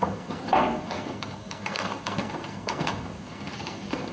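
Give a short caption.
Dancers' bodies shifting and rolling on a wooden slatted floor: scattered knocks, bumps and scuffs of skin and limbs against the boards.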